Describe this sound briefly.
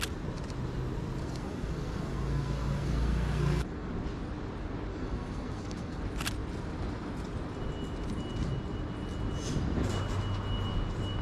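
City street traffic: cars and other vehicles passing over a steady low rumble.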